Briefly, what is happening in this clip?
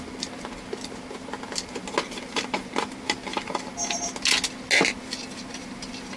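Small irregular clicks and taps of plastic steam-iron parts and a screwdriver being handled.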